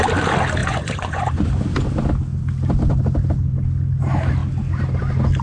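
Water splashing at the side of a small boat as a big ling is hauled up to the surface, loudest in the first second or so and again briefly about four seconds in, with scattered light knocks and clicks.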